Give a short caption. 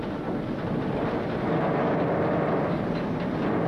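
Pneumatic riveting hammers on steel locomotive boiler plate, a loud rapid rattle in bursts.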